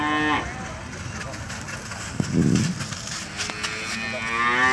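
Young cattle calling close by: a short moo at the start, a low muffled grunt a little past halfway, and a longer moo near the end that rises in pitch and is the loudest sound.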